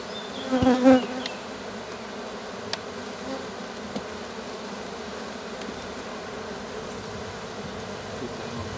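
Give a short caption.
Honeybees buzzing as a steady hum over an open hive.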